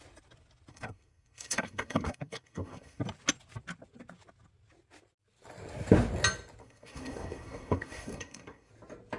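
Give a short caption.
Hand wrenches working on a car's rear brake line fitting and caliper bolts: irregular metal clicks, clinks and knocks.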